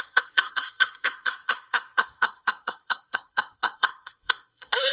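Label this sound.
laughter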